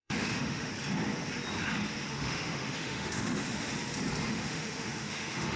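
Automated cable-tray welding line running: steady machine noise with a constant hum and a few brief louder clatters.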